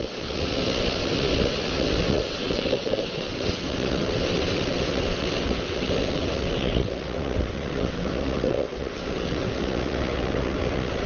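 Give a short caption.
Category-2 hurricane wind blowing in strong gusts with wind-driven rain, buffeting the microphone with low rumbles.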